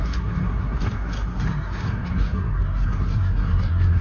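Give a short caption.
Vauxhall Zafira GSi heard from inside the cabin on the move.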